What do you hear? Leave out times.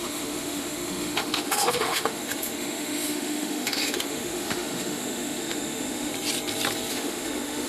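A steady mechanical hum under scattered sharp clicks and taps from a plastic sheet being cut with scissors and worked with a plastic set square and marker.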